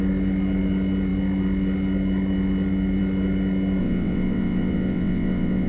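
Steady electrical hum: a few unchanging low tones over a low rumble, with no other sound.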